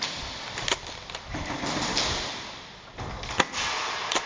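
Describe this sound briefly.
Airsoft gunfire: several sharp, irregularly spaced snaps over a steady background hiss.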